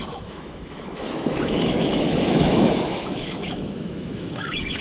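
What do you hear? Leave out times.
Small ocean surf breaking and washing up a sandy beach, the foam hissing as it spreads and drains back.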